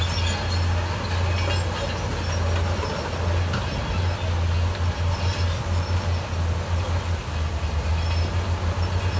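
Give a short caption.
Diesel engines of a Komatsu bulldozer and a dump truck running steadily with a deep hum, while rock and stone clatter and tumble as the truck tips its load and the dozer pushes the pile.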